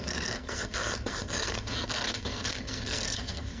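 Paper scissors cutting along a line on a printed paper pattern: a faint, irregular run of snips with paper rustle, about three cuts a second.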